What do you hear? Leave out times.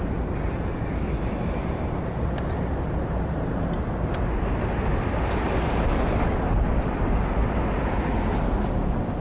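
City street traffic heard from a moving bicycle: a steady rush of road noise.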